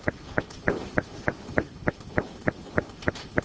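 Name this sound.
clicking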